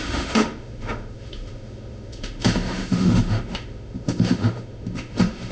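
Large cardboard carton being shifted and handled on a countertop: a scattered series of knocks, taps and scuffs, the loudest a little under two and a half seconds in.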